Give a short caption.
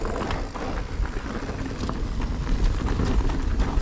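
Electric mountain bike descending a rough, rocky trail: tyres running over stones and the bike clattering, with many short knocks and rattles over a steady low rumble.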